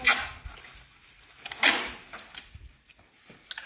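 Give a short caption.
Adhesive tape being pulled off a roll in short rips.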